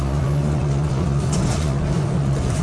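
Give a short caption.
City bus running along the road, heard from inside the cabin: a steady low drone with a few sharp clicks and rattles.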